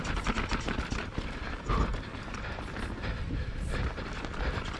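YT Jeffsy mountain bike descending a rough enduro trail at race speed, heard from the rider's camera: a steady clatter and rattle of the bike over rough ground, with a harder knock about two seconds in.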